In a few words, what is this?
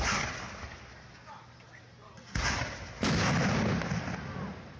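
fireworks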